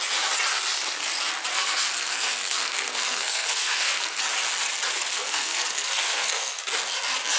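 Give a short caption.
Latex modelling balloons rubbing and crackling against each other and the hands as they are twisted and fixed together. The handling is dense and continuous.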